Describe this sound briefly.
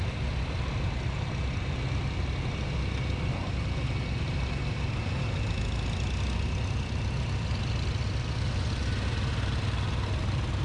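Steady low rumble of an engine idling close by, with antique farm tractors running past.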